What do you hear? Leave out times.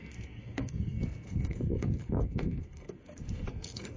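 Plastic clicks and rattles of a wiring harness in corrugated loom being handled and its clips pushed onto a radiator fan shroud. A few louder rustling bursts come through.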